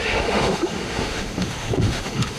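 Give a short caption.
A hooked bass being fought and reeled in on a spinning rod beside a kayak: a quiet stretch.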